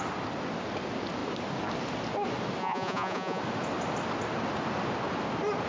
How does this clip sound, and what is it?
Soundscapes > Nature
pink flamingo at Branféré
bird, birdsong, field-recording, nature